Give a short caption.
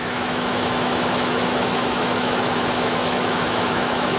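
Steady rushing hiss of a fire hose's water fog spraying onto a burning propane grill tank, mixed with the tank's jet of flame from a failed pressure relief valve. A steady low hum runs underneath.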